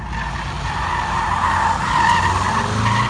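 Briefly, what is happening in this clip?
Subaru XT turbo 4WD being driven hard around a track: its turbocharged flat-four engine revs up and down through the corners and gears, and the tyres squeal in the bends.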